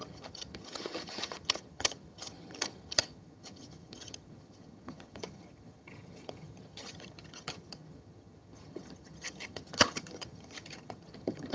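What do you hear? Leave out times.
Cat biting and clawing at an empty cardboard toilet-paper tube: a run of short scratchy crackles and clicks, in two bouts with a quieter stretch between.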